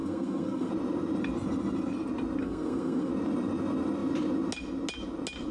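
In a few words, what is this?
hammer and anvil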